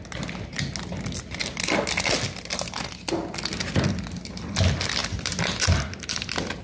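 Foil Pokémon booster pack crinkling and tearing as it is opened by hand, an irregular run of crackles.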